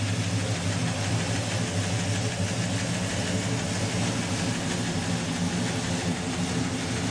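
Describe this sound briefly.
1964 Pontiac GTO's 389 V8 idling steadily.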